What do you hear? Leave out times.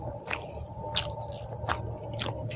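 Close-miked chewing of a mouthful of rice.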